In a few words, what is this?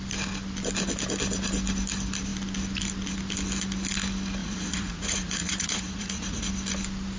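pencil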